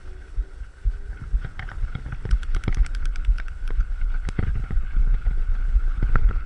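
Scott Gambler 720 downhill mountain bike rolling over cobblestone paving: a steady low rumble with the bike's chain and parts rattling in many sharp clicks that start about one and a half seconds in, plus wind buffeting the helmet-mounted microphone.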